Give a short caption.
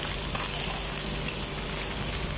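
Unniyappam batter frying in sunflower oil in the wells of an unniyappam pan: a steady, soft, high sizzling hiss.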